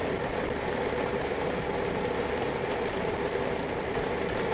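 Electric countertop grain mill running steadily, grinding grain into flour.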